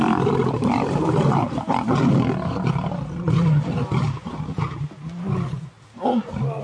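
Lions growling and snarling in a fight, a dense run of harsh low calls that breaks into separate calls with short pauses in the second half.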